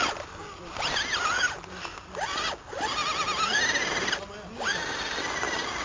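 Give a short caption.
A child's high-pitched wordless vocalising, wavering and gliding in pitch in several drawn-out stretches.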